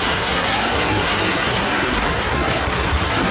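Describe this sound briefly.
Sea surf washing at the shoreline with wind buffeting the microphone in gusts.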